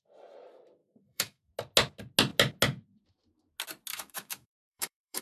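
Small magnetic balls snapping together in sharp clicks. The clicks come in a quick cluster of about seven from around one and a half seconds in, then another cluster and two single clicks near the end. A short soft rustle comes about half a second in.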